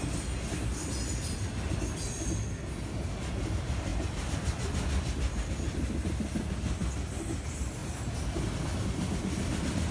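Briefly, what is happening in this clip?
Freight train of enclosed autorack cars rolling steadily past, the steel wheels clattering on the rails under a constant low rumble.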